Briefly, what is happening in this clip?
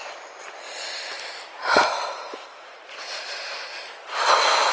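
A woman breathing hard from climbing uphill.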